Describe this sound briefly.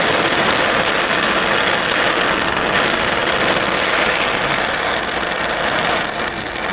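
Gas torch flame hissing steadily on a steel arrowhead held in vise grips, heating it to cherry red for hardening before the quench.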